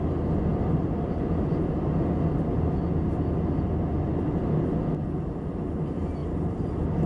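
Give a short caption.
Steady cabin drone of an Airbus A320 in flight.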